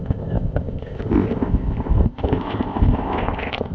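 Wind buffeting the microphone over moving water: a steady low rumble with scattered small clicks and splashes. It cuts out briefly a little past halfway, then carries on.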